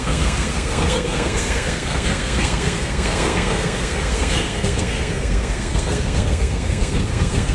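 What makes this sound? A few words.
freight train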